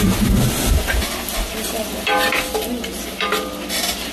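Lobster meat sizzling in butter in a cast-iron skillet while the pieces are pushed around the pan by hand. There are a few thumps and short squeaks from the pan, and a sharp knock near the end.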